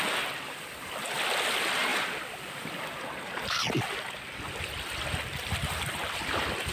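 Small waves washing on the shore in gentle swells, with wind buffeting the microphone. A short, sharp loud noise about three and a half seconds in.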